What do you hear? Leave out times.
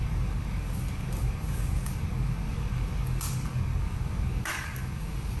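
Trading cards and rigid plastic card holders being handled and set down: scattered soft clicks and slides.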